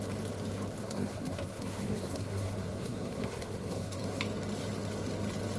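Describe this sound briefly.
Macaroni with minced meat and carrots sizzling in a frying pan while being stirred with a wooden spatula.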